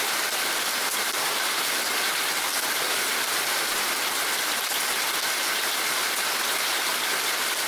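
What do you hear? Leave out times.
Steady rain falling on dense tropical vegetation: an even hiss with scattered ticks of individual drops.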